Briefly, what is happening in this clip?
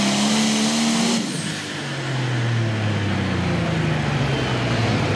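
Limited pro stock pulling tractor's turbocharged diesel engine at full power under load as it drags the weight-transfer sled, holding a high, slightly wavering pitch.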